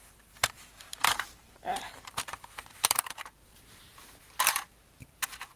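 Handling of a disassembled plastic spring airsoft pistol: a series of irregular sharp clicks and knocks as its parts are picked up and moved.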